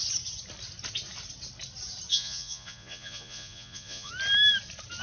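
Macaque calling: a short rising coo about four and a half seconds in, the loudest sound, after a run of very high, thin squeaks and rustling in the first three seconds.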